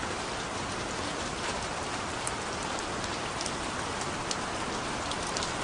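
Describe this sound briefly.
Steady rain on a window pane: an even hiss of falling rain with many small, sharp ticks of single drops striking the glass.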